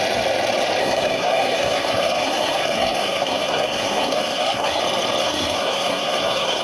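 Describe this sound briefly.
Oster PrimaLatte II espresso machine frothing cold milk: the pump runs and steam hisses steadily as frothed milk spurts from the spout into a glass mug.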